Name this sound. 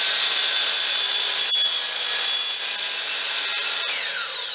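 miter saw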